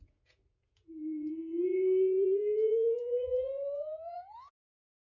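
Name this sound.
humming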